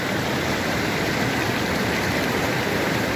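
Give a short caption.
Fast-flowing mountain stream of glacial snowmelt: a steady, even rush of water.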